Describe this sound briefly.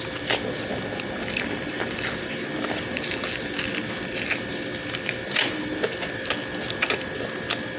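Close-up eating sounds: chewing with small wet mouth clicks, and fingers working curry and cauliflower rice on a wooden board.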